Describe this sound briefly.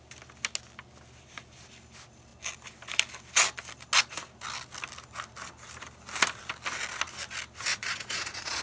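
Christmas wrapping paper being handled and folded around a small box.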